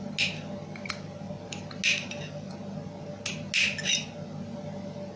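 About six sharp clicks and taps from hands working on a laser module's metal housing and its small internal parts, spread over about four seconds, the loudest near the end.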